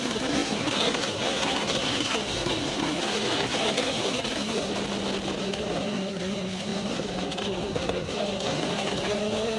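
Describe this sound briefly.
Motorcycle engine running at road speed, buried in heavy wind rush on the microphone; the engine pitch drifts slowly up and down with the throttle through the curves.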